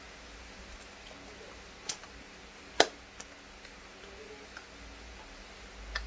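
A few sharp taps of hands meeting while signing in sign language, the loudest about three seconds in, over quiet room tone, with a low rumble of movement near the end.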